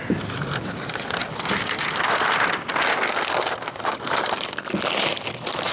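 Butcher paper crinkling and rustling as it is folded and wrapped tightly around a smoked beef flat, with a run of irregular crackles that is loudest about three seconds in.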